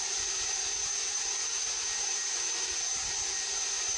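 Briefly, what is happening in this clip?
Cordless electric leaf blower running steadily, blowing leaves: a constant rush of air with a steady high-pitched fan whine.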